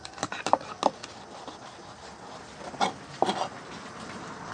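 Knife chopping through a barracuda to cut it into steaks. A quick run of sharp knocks comes in the first second, and another few come about three seconds in.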